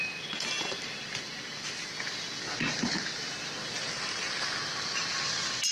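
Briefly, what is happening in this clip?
Metal tools striking a car's steel wheel rim as the tyre bead is forced off by hand.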